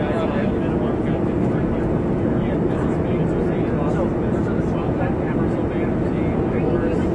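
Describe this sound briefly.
Steady engine and airflow noise inside an airliner's passenger cabin in flight, with indistinct passenger conversation under it.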